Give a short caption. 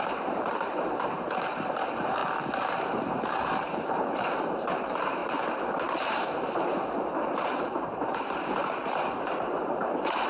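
Aerial fireworks bursting without a break: a dense run of overlapping pops, crackles and bangs.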